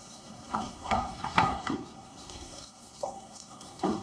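Egg-battered bread slices sizzling in hot oil in a non-stick frying pan. A spatula scrapes and knocks against the pan several times as the slices are turned and pushed together.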